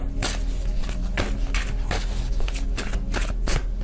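A tarot deck being shuffled by hand: a run of quick, irregular card snaps, about three a second.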